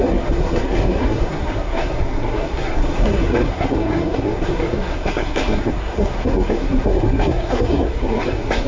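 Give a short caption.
Passenger train carriage rolling over the track, with a steady rumble and irregular clicking of the wheels over rail joints and switches.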